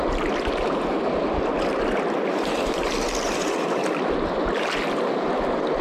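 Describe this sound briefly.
Small river waves lapping on a gravel shore: a steady wash of water with frequent little splashes and ticks.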